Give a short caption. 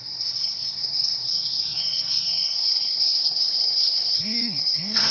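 Cricket chirring.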